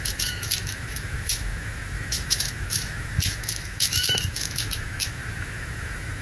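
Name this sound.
kitten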